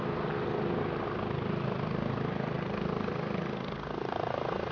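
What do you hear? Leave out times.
Airbus H145 helicopter's turbines and rotor running steadily as it lifts off and climbs away, with some tones sliding down in pitch.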